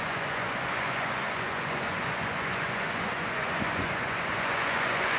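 Heavy tropical rain pouring steadily, a dense, even rush of water that grows a little louder near the end.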